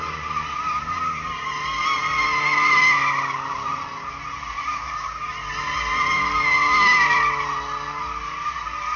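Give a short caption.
Tofaş Şahin's tyres squealing continuously as the car does donuts, with its engine running under the squeal.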